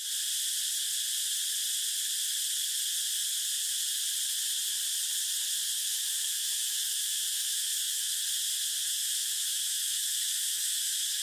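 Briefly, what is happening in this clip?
Loud, steady chorus of insects.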